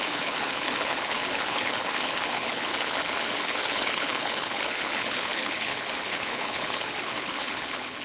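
Curry conch sauce bubbling at a simmer in a stainless steel skillet: a steady bubbling sizzle that fades away near the end.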